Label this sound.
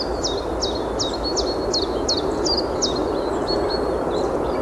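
songbird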